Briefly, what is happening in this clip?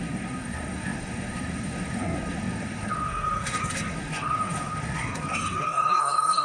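Caterpillar 319D LN excavator's diesel engine running steadily.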